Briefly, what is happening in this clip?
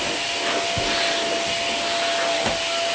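Vacuum cleaner running over carpet: a steady suction rush with a constant motor whine, and scattered small clicks as the nozzle works the carpet.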